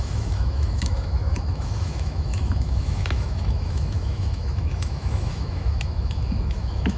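Scattered light clicks and taps as a hive tool and gloved hand work at the wooden frames of a beehive, one sharper click about halfway through, over a steady low rumble.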